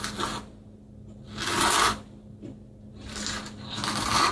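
Small trowel scraping thin-set mortar onto the wall at the tile edge, in four scraping strokes, the one about two seconds in the loudest.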